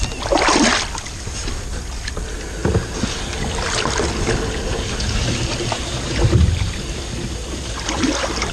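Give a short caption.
Canoe pushing through tall reeds: stems swishing and scraping irregularly along the hull.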